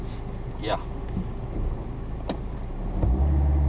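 Car engine idling, heard from inside the cabin, with one sharp click about halfway through. Near the end the engine gets louder and its note rises as the car pulls away.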